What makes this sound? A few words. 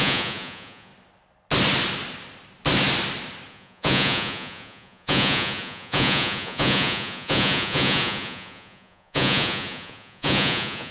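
rifle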